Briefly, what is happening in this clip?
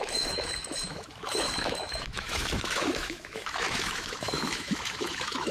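A small hooked fish splashing and thrashing at the water's surface as it is reeled in and lifted out onto the bank.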